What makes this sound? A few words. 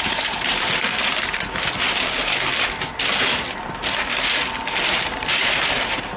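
tissue paper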